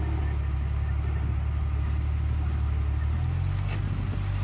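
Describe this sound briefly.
Lifted Jeep Cherokee XJ's engine running at low revs as it crawls through a muddy ditch.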